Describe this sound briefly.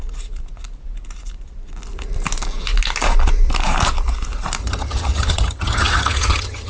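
Foil Euro 2020 Panini sticker packet being torn open by hand.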